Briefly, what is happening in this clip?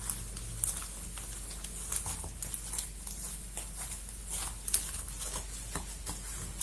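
Slime mixed with ash being stretched, folded and kneaded by hand, giving faint, irregular little clicks and pops as it sticks and pulls apart.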